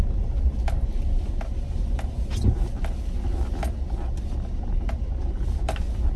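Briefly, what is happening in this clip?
Inside the cabin of a vehicle driving on a dirt road: a steady low road and engine rumble, with frequent irregular small clicks and rattles.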